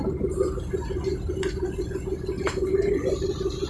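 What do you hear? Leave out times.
Steady drone of a passenger ship's engines: an evenly pulsing hum over a low rumble, with a couple of brief clicks.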